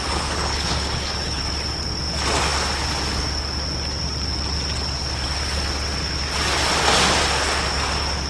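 Sea waves washing, swelling twice, over a steady low rumble and a constant high-pitched whine.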